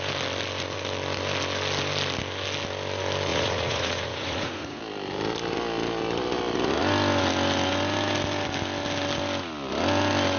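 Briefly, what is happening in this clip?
Brush cutter engine running at high speed, its nylon trimmer line whipping through thick lalang grass.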